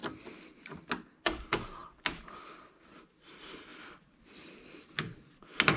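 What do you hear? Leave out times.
Irregular light clicks and clanks of metal hand tools and spring hose clamps being handled.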